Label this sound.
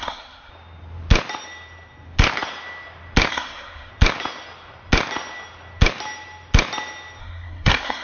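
carbine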